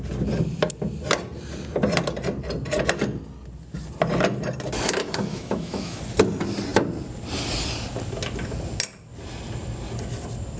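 Irregular clicks, knocks and scraping as a table saw's caster is handled into place under the saw's base and its mounting screws are started by hand.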